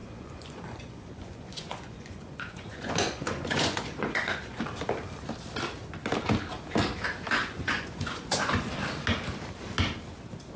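Large paper bag crinkling and rustling in irregular crackles as a cat shifts about inside it, starting about two and a half seconds in.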